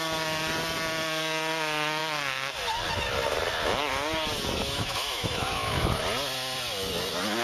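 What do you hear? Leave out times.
Dirt bike engine revving hard while the rear tyre spins in loose dirt and throws up a roost.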